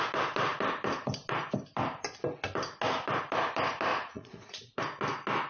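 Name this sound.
knife chopping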